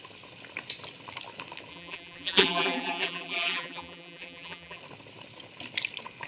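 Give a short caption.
Metal spoon stirring beef trotters in a steel pot: three stretches of scraping and clinking against the pot, with small clicks and the liquid bubbling in between. A faint steady high-pitched whine runs underneath.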